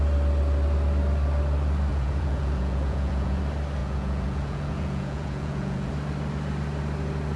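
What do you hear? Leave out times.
Heavy diesel road-construction machinery running steadily: a Komatsu motor grader.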